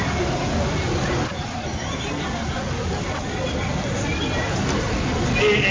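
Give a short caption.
Busy city-street background: indistinct voices of passers-by over the low rumble of road traffic.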